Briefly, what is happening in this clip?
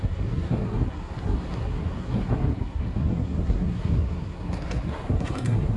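Wind buffeting the camera microphone in a steady low rumble, with waves washing on rocks underneath.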